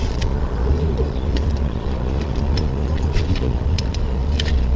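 Scattered light clicks and taps of a folding camp chair's pole frame and fabric seat being handled and fitted together, over a steady low rumble.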